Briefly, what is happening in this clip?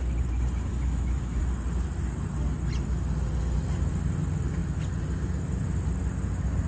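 Steady low outdoor rumble with a few faint, short bird chirps.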